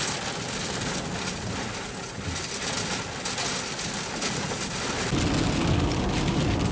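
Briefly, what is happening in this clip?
Rain and hail pelting a vehicle's roof and windshield in a severe thunderstorm, heard from inside the cabin as a dense, steady patter of many small strikes.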